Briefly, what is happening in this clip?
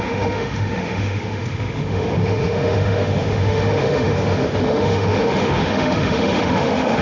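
OO gauge model tank locomotive and its goods wagons running along the track: a steady motor hum that grows louder as the train approaches.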